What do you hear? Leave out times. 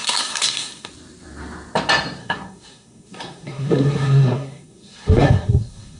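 Kitchen cooking clatter: a frying pan and utensils clinking and knocking on a gas stove while an egg is cooked, with many short sharp clicks.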